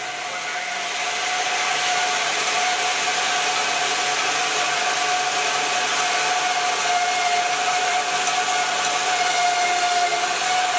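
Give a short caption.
DoALL DC-800NC horizontal band saw cutting through a solid steel block: a steady mechanical running sound with a constant high whine as the blade works through the cut.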